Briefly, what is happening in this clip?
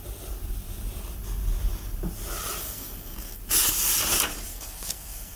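Page of a paperback book turned by hand.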